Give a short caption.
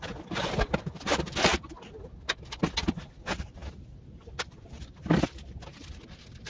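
Cardboard box being opened and unpacked: flaps and cardboard inserts scraping and rustling, a metal gable fan pulled out, and paperwork in a plastic bag crinkling, with scattered clicks and knocks.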